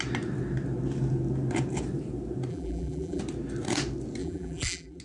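Small metallic clicks and scrapes as the brass insert is fitted back into a solid brass armor Zippo lighter case, ending about five seconds in with one sharp click as the lid snaps shut.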